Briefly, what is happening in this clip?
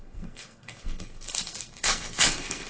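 Foil trading-card pack being torn open and crinkled by hand, with the cards slid out of the wrapper.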